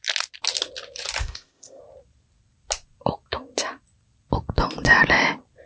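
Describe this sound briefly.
Close-miked mouth sounds at a milk-coated Okdongja ice cream bar: wet licks, lip smacks and sharp mouth clicks, in short irregular bursts.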